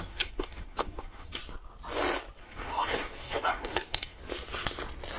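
Close-miked eating: crisp crunching bites and chewing of crispy fried food, a rapid run of sharp cracks and clicks, with a longer, fuller crunch about two seconds in.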